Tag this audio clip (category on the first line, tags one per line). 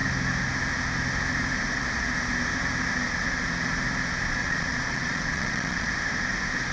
Soundscapes > Nature
sound-installation
Dendrophone
nature
phenological-recording
raspberry-pi
soundscape
modified-soundscape
data-to-sound
artistic-intervention
alice-holt-forest
weather-data
natural-soundscape
field-recording